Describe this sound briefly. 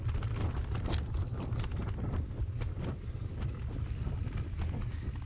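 Wind buffeting the microphone in a steady low rumble, over irregular clicks and knocks as a mountain bike rolls along a bumpy dirt singletrack.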